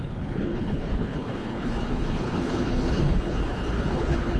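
Seoul Line 8 subway train standing at the platform, a steady loud mechanical hum and rush from its running equipment, as the doors stand open for boarding.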